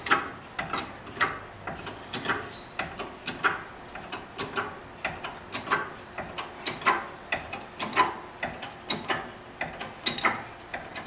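Ratchet mechanism worked in repeated strokes, a sharp metallic click with a short ring about once or twice a second, as it lifts a Suzuki DRZ-400SM motorcycle onto a hitch-mounted carrier.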